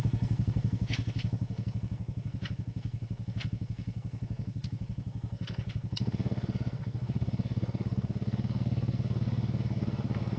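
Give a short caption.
Honda ATV engine running at low throttle.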